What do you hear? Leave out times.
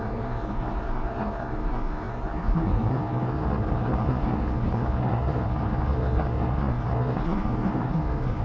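Isuzu PKG-LR234N2 city bus's inline-six diesel engine and running noise.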